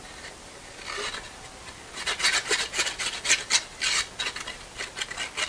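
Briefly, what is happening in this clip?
The plastic nozzle of a squeeze bottle of art glitter glue scratching and rubbing across paper as glue is spread on a page.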